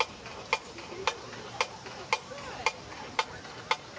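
Drum sticks clicking a steady marching tempo, a sharp tick about every half second, with crowd chatter behind.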